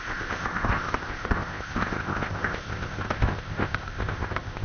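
Wind buffeting the microphone on an exposed hilltop: a rough low rumble and hiss broken by many short crackles.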